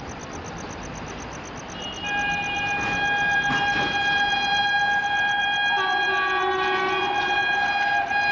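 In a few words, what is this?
train horn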